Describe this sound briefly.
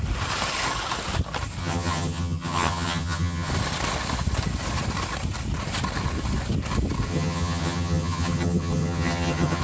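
Wind rumbling on the microphone during a downhill run on groomed snow, with the hiss and scrape of edges sliding and turning on the snow. It grows gradually louder as speed builds, with a few sharper swishes on the turns.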